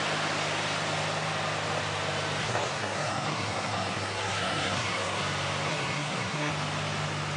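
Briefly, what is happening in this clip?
Timberjack cable skidder's diesel engine running steadily while dragging a log.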